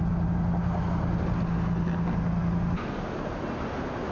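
Car engine and road noise heard from inside the cabin while driving, a steady low drone. It cuts off about three seconds in, giving way to a duller, even background noise.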